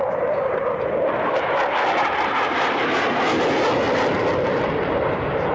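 Dassault Mirage 2000's single SNECMA M53 turbofan in afterburner during a display pass: loud jet noise with a crackle that builds over the first couple of seconds and eases a little near the end.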